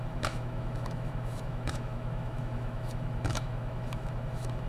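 Hockey trading cards being flicked and slid through by hand, giving short sharp card snaps about every second and a half, over a steady background hum.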